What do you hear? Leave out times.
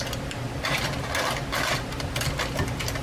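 Chopsticks clicking and clattering against dishes in several short bursts of rapid clicks, as pieces of air-fried chicken tempura are picked up and set down on a plate.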